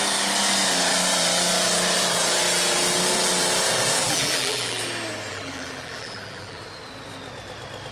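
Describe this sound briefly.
Turbocharged International pulling tractor's diesel engine at full throttle dragging a weight-transfer sled, its pitch sagging slightly under the load.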